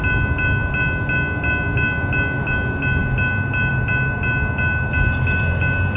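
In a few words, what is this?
crossing bell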